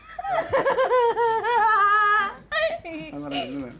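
A woman laughing, with a drawn-out wavering vocal laugh followed by shorter broken bursts of laughter and speech.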